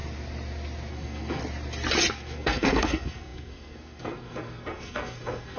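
Dishes and cutlery clattering, with a few loud clanks about one and a half to two and a half seconds in and lighter clinks and knocks after, over a low steady hum that stops partway through.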